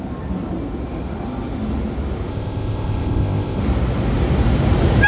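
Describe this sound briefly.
Electric freight locomotive approaching and running past on a station track, its rumble growing steadily louder.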